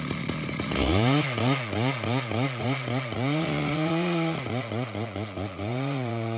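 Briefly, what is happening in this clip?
A Stihl MS 881 two-stroke chainsaw cutting into the base of a tree trunk.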